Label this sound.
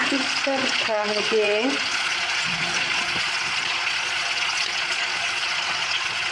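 frying oil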